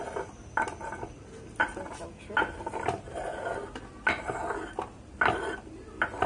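Stone on stone: a hand-held grinding stone pushed back and forth over a flat grinding stone, grinding wet paste. About one stroke a second, each starting with a sharp scrape and trailing off in a short rasp.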